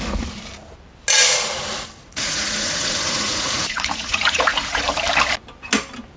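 Rice being prepared for cooking. Dry rice is scooped and poured into a metal pot in a loud rush. Then a tap runs steadily into the pot, and a hand swishes the rice around in the water with splashing and grains knocking. About five and a half seconds in comes one sharp click as the cook switch of an electric rice cooker is pressed down.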